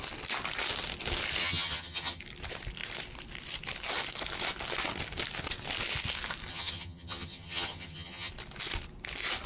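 Foil trading-card pack wrappers crinkling and tearing in the hands as packs are ripped open, in a string of short, irregular bursts.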